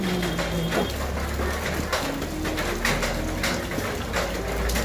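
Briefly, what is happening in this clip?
Clothing rustling and rubbing against the phone's microphone, a run of short crackles over a low handling rumble.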